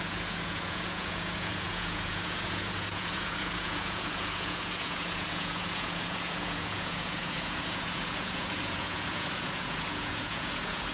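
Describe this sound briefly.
Small anchovies (netholi) shallow-frying in hot oil in a pan.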